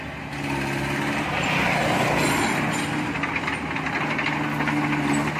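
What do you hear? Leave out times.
Diesel engine of earthmoving machinery running under work.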